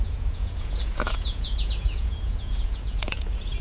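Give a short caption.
Forest ambience: a steady high-pitched insect trill.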